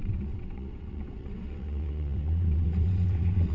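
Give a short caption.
Motorboat engine running under way, heard from the bow.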